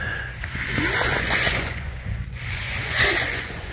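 Icy pond water and slush sloshing as a small glass jar is dipped into a hole in the ice and scooped full, a soft watery rustle in two bouts, about a second in and again near three seconds.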